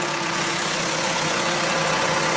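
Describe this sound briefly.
Terex backhoe loader's diesel engine idling steadily, heard up close at the open engine bay, with a steady hum over the engine noise.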